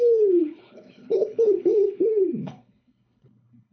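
A person's voice: one long falling "ooh", then about a second later four short low hooting notes in quick succession, like a chuckle, followed by a single click.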